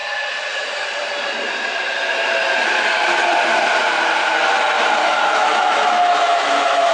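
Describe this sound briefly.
An electric commuter train on the Joban Line running alongside the platform. Its motor whine slowly falls in pitch as it grows louder, which is typical of a train braking into the station.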